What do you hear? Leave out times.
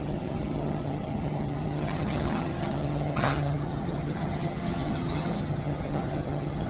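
Bay City crawler shovel's engine running under varying load, its low rumble swelling and easing several times.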